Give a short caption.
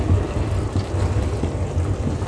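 Steel slotted spoon spreading cooked rice in a stainless steel pot: a soft scrape and rustle of rice, with a few sharp clinks of metal on metal. A low steady hum runs underneath.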